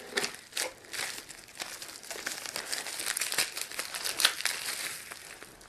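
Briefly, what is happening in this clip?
Plastic bubble-wrap bag crinkling and rustling as it is handled and pulled out of a small cardboard box, with many small crackles and clicks.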